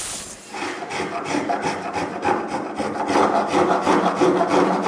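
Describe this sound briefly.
A small hand edge tool scraping and shaving a walnut chair part.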